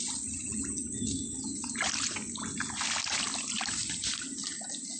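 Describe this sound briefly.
Hands digging and squelching in wet mud at the water's edge, with small irregular drips and splashes that get louder several times.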